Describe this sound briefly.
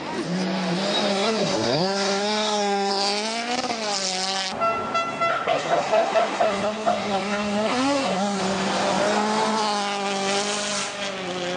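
Citroën DS3 WRC rally car's engine at full throttle, its pitch rising and dropping again and again through gear changes as the car passes at speed.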